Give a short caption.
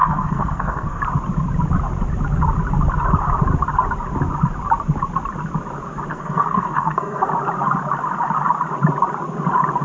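Underwater sound picked up by a submerged camera in a river.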